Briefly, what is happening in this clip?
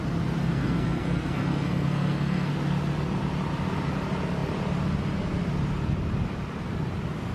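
Steady low engine rumble of airport apron noise, with some voices.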